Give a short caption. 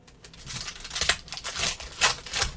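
Foil trading-card pack wrappers being torn open and crinkled by hand, in irregular bursts.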